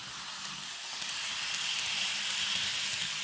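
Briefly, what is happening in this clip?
N scale model train (Atlas NJ Transit ALP-45DP locomotive pulling multilevel coaches) running on sectional track: a thin whirring hiss of the small motor and wheels on the rails.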